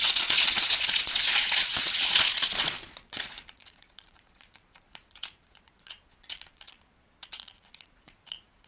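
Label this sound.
rustling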